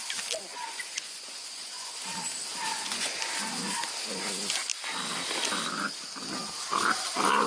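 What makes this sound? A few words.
puppies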